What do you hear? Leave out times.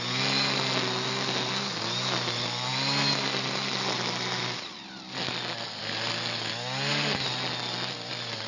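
Backpack brush cutter engine running at high speed as it cuts tall grass, its pitch wavering up and down with each swing through the grass.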